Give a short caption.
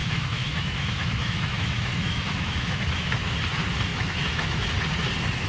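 Two Austrian class 298 narrow-gauge steam locomotives working a passenger train: a steady exhaust chuff and hiss over the low rumble of the engines and carriages on the rails. It grows steadily louder as the train comes closer.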